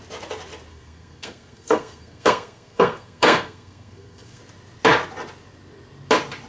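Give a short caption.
A plastic knife knocking against a speckled enamel roasting pan as raw meatloaf is scored into slices.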